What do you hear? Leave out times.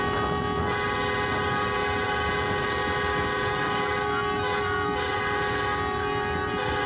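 A bus's multi-tone air horn sounding continuously as a held chord, over the bus's engine and road rumble.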